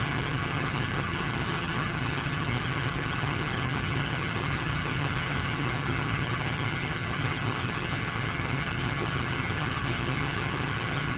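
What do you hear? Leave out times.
Aquarium pump humming steadily in a low, even tone, with a constant hiss over it.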